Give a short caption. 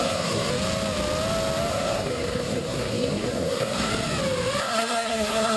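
Radio-controlled model aircraft's motor and propeller heard from its onboard camera in flight: a steady whine that rises and falls in pitch with the throttle, over heavy wind rush on the microphone.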